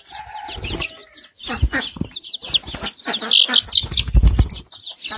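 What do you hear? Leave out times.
Young desi chicks peeping in quick runs of short, high notes, broken by several loud flurries of wing flapping.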